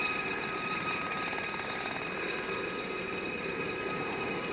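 Gazelle helicopter hovering low, its turbine and rotors running at a steady level, with a constant high-pitched whine over the rotor noise.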